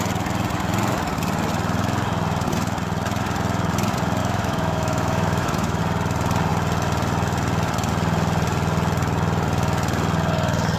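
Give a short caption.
Ride-on lawn mower's petrol engine running steadily.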